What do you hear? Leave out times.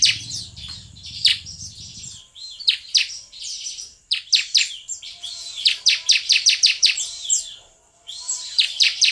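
Bar-winged prinia (ciblek) singing.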